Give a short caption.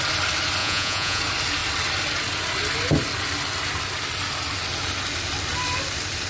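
Unniyappam batter balls deep-frying in hot oil in the wells of an unniyappam pan, sizzling steadily.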